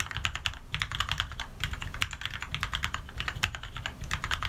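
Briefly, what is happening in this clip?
Typing on an Anne Pro 60% mechanical keyboard with lubed Cherry MX Red switches and 62g springs.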